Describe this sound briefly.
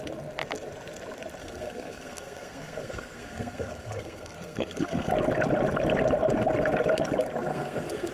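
A scuba diver breathing through a regulator, heard underwater.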